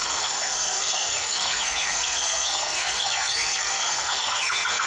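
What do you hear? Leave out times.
Tropical jungle ambience: a steady high insect drone.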